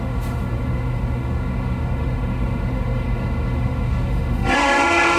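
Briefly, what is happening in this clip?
CSX SD60M freight locomotive's multi-chime air horn blowing four blasts for a grade crossing as it approaches.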